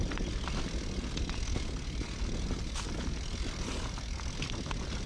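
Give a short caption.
Footsteps crunching on gravel track ballast.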